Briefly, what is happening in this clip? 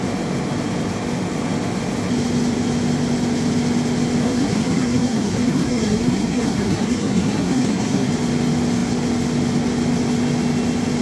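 Steady mechanical hum and hiss of aquarium tank equipment and air handling.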